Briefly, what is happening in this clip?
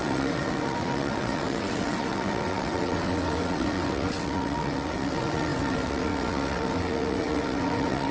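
Nicolas multi-axle hydraulic transporter's engine running steadily under load as it carries a ship section: a constant low drone with a steady hum over it.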